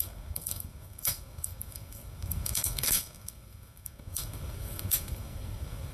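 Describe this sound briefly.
Small wood campfire crackling.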